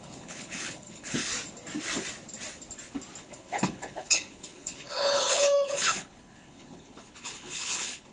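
A wooden spoon knocking and scraping inside a cloth-covered cooking pot, with handling noise, and a short high whining squeal about halfway through.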